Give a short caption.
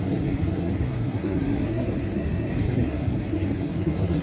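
CSX intermodal freight train's container-laden well cars rolling past, a steady rumble of wheels on rail with a few faint clicks.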